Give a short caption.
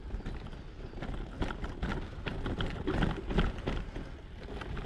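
Kona Rove LTD gravel bike on 47 mm WTB Byway tyres ridden over rough ground. Tyre noise runs throughout, with frequent rattles and knocks from the bike and wind on the microphone.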